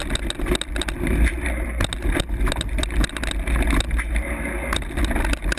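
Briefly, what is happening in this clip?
Wind buffeting the microphone of a mountain bike's action camera, with tyre noise and the clatter and rattle of the bike over a rough dirt trail at speed.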